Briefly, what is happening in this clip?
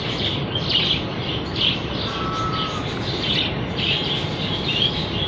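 A flock of budgerigars chattering, with many short high chirps and warbles overlapping without a break, over a steady low background noise.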